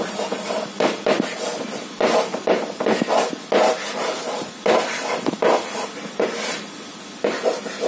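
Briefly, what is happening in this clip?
Chalk writing on a board: irregular taps and short scratchy strokes as each figure and line is written, with brief pauses between them.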